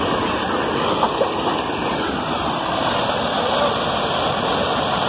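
Rushing water of a shallow river rapid pouring over rocks, a steady noise.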